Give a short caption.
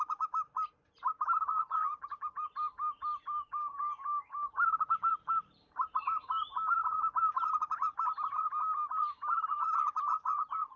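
Zebra doves (perkutut) cooing: long runs of rapid staccato notes, phrase after phrase with short pauses between them. Faint high chirps sound over the cooing.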